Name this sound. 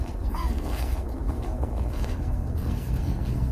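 puppy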